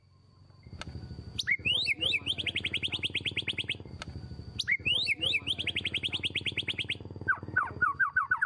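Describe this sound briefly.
Caged white-rumped shama singing loudly: quick varied chattering phrases, a short pause.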